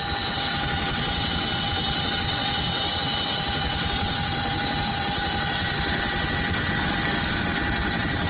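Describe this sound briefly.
CH-47 Chinook's twin turboshaft engines and tandem rotors in steady flight, heard from the cabin at the open rear ramp: a constant high turbine whine over a dense, even rumble.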